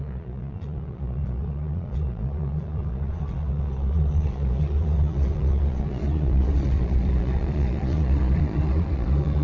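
Siemens-Duewag U2A light rail train approaching the crossing: a low rumble that grows steadily louder, building more strongly about four seconds in.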